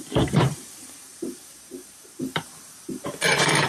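Handling noise from hard plastic parts of a UV resin curing station on a tabletop: a couple of knocks about half a second in, a few light taps, then a short rubbing scrape near the end.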